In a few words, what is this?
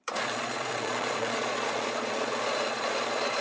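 bandsaw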